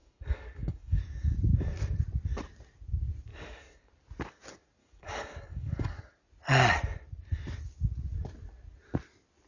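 A man breathing hard and gasping while climbing a steep trail at high altitude, with uneven panting breaths and one louder voiced gasp about six and a half seconds in. Short scuffs of footsteps or the pole are heard between breaths.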